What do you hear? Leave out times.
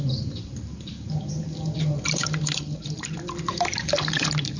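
Water splashing and dripping in a basin as hands move a wet zebra dove around in it.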